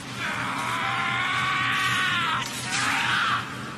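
A long, drawn-out anguished cry from a person's voice, held for about two seconds and sagging in pitch at its end, then a shorter second cry that rises and falls.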